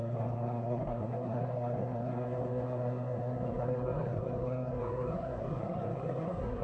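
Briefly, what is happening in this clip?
Motorcycle engine running under way as it is ridden, its pitch dipping and climbing several times with throttle changes, over a steady low rush of wind and road noise.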